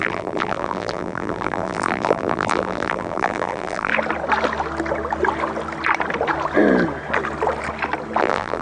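Kayak paddle strokes in calm water: the blades dipping and splashing with drips, a sharp splash every second or two over a steady wash of water.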